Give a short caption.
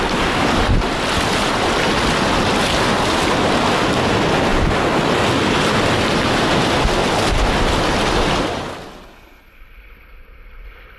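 Rushing river rapids and water splashing around the bow of a whitewater kayak, with wind on the microphone and a few sharp knocks in the first part.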